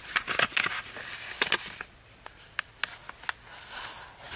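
A sheet of letter/A4 paper crinkling and crackling as it is folded and its crease pressed flat by hand: a cluster of crackles about half a second in, then a few separate clicks.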